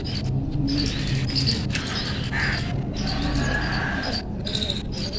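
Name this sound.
chirping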